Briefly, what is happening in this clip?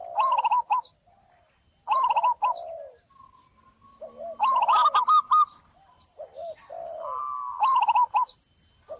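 Zebra dove (perkutut) cooing: repeated series of short, rolling coos.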